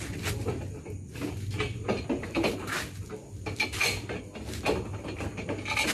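Scattered clinks and knocks of hardware being handled on a speaker cabinet as it is fitted by hand, the sharpest about four seconds in and again near the end, over a low steady hum.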